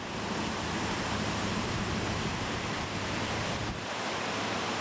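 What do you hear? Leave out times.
Batam Fast high-speed catamaran ferry Asianfast 1 passing at speed, a steady low engine drone under the rush of its wake and waves breaking on the rocks, with wind.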